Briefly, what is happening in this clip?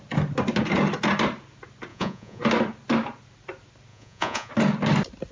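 Plastic parts of a Zelmer Wodnik 619.5 canister vacuum being taken apart by hand, the machine switched off: irregular clunks, knocks and rattles as the insert is lifted out of the container.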